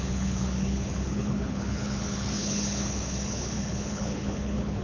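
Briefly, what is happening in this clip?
High-pitched whine of a micro solar-powered RC model plane's tiny electric motor and propeller, driven directly by two solar cells with no battery. The whine wavers up and down in pitch as the plane flies past, over a steady low hum.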